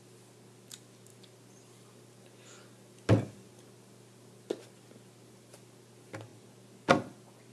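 A handful of dull knocks and bumps at uneven intervals, two of them much louder than the rest, about a third of the way in and again about three quarters of the way in, over a steady low electrical hum.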